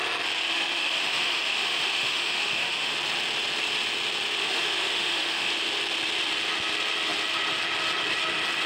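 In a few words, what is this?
electric drill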